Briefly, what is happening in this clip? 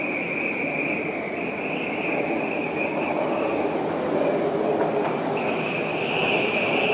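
Hurricane wind blowing hard.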